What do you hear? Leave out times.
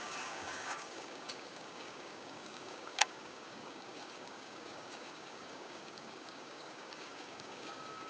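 Baitcasting reel being worked.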